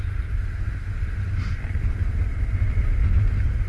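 Coastal wind buffeting the microphone in a deep, uneven rumble that swells a little past the middle.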